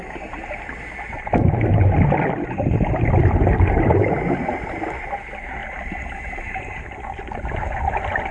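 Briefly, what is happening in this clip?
Scuba regulator breathing recorded underwater.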